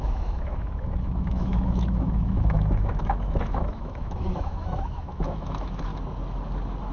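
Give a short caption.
Engine running steadily with a low rumble during a boat launch, the engine note shifting a few times, with wind noise on the microphone and a few scattered knocks.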